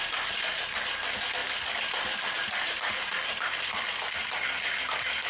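Ice cubes rattling hard inside a cocktail shaker being shaken vigorously, a fast continuous clatter that stops abruptly near the end.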